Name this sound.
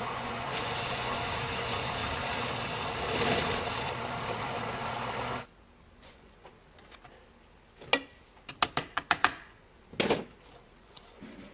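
lathe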